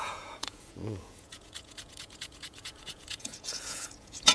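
Metal fork and tongs scraping and clicking against a stainless steel pan while twirling creamy linguine, with many small ticks and one sharper clink near the end. A man gives a short hum about a second in.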